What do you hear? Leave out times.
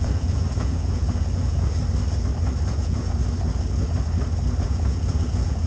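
Dirt late model race car's V8 engine running at low speed, a steady deep rumble heard from inside the cockpit.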